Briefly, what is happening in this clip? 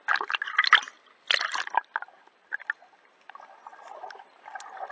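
Water splashing and gurgling around an underwater camera.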